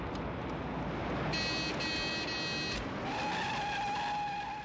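A car's tyres and brakes squealing as it brakes hard over engine and road noise. A high screech comes in about one and a half seconds in, followed by a lower, steadier squeal that holds until just before the end.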